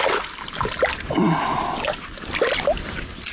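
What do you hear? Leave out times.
Shallow lake water splashing and sloshing in irregular bursts as a mesh keepnet is lifted out of the water and dipped back in by hand.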